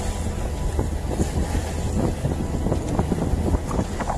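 Small wooden fishing boat under way through choppy sea: its engine running with a steady low drone, water splashing against the hull in many short slaps, and wind buffeting the microphone.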